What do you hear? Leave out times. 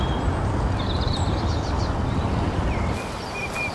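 Small birds chirping and singing in short, repeated high trills, on and off throughout, over a steady outdoor background hiss.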